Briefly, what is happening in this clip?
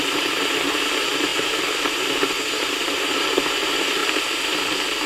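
Water heater heating water towards the boil.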